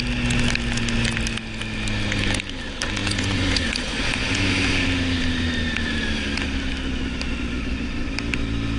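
Motorcycle engine running while riding, its note stepping down and falling as the bike slows, then rising again near the end. Scattered sharp ticks run throughout, with a brief hiss about four and a half seconds in.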